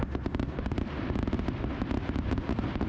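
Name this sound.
fireworks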